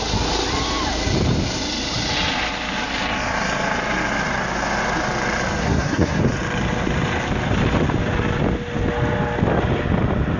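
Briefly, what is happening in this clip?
Air ambulance helicopter lifting off and climbing away overhead, its turbine and rotor noise loud and steady.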